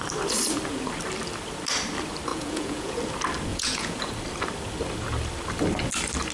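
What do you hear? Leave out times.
Close-miked eating: chewing and wet mouth smacks over a mouthful of sausage and boiled pasta, with scattered sharp clicks.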